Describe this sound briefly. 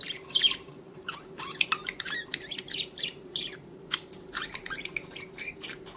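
Pet budgies (budgerigars) chirping and chattering in a rapid, uneven run of short chirps.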